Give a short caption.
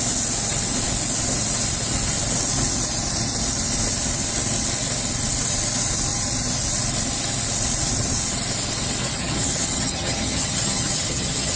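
Walk-behind road-line marking machine running steadily: its small engine hums while a strong, even hiss comes from its two spray guns laying paint in a double line.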